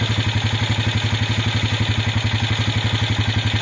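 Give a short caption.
After a moment of near silence, a motor vehicle's engine cuts in abruptly and idles loud and steady, with no change in speed.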